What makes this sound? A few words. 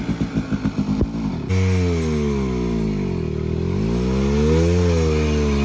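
motorcycle engine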